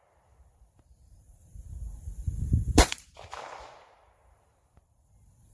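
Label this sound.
pistol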